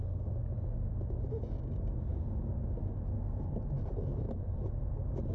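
A vehicle engine idling with a steady low rumble, with a few light clicks of wiring and trim being handled near the end.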